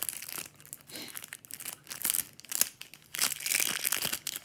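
Plastic shrink-wrap being torn and peeled off a deck of game cards, crinkling in irregular bursts.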